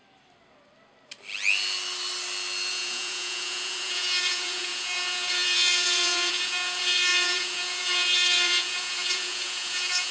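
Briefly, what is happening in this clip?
Handheld rotary tool drilling a burr hole into a 3D-printed plastic skull model.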